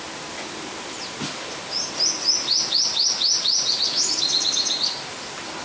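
A bird singing, starting about one and a half seconds in: a run of high, down-slurred notes, about four a second, that breaks into a faster trill for its last second before it stops.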